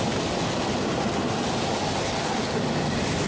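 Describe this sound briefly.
Electric locomotive towing a rake of unpowered Izukyu 2100 series passenger cars past on a delivery run: a steady wheel-on-rail running noise that grows a little louder mid-way, with wind on the microphone.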